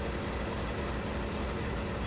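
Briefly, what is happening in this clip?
Norfolk Southern GE Dash 9-40CW diesel locomotives idling with a steady low hum.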